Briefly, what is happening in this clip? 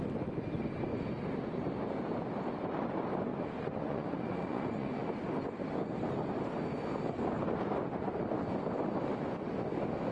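A passing train: a steady heavy rumble and rush with thin high-pitched whines over it.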